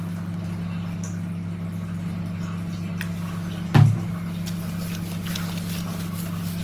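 A hand rubbing a wet cat's soaked fur, faint squishing, over a steady low hum, with a single sharp knock about four seconds in.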